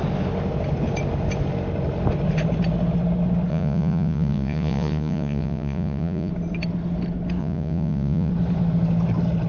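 Outboard motor on an inflatable boat idling in neutral, a steady hum that firms up about two and a half seconds in. A few light clicks sound over it.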